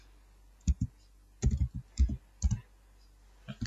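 A handful of short, sharp clicks from a laptop's keys and buttons, about six in all, spread unevenly across a few seconds with quiet gaps between them.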